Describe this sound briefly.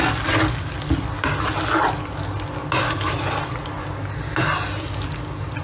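Wooden spatula stirring a thick mix of vegetables, coconut and curd in a nonstick pan.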